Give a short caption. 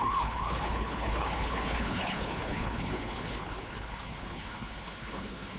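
Groundnut oil mill (rotary chekku) running with a steady low rumble as its pestle grinds peanuts.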